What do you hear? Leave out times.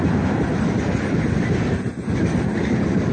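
Freight train of railway tank cars rolling past close by: loud, steady noise of steel wheels running on the rails, with a few brief dips.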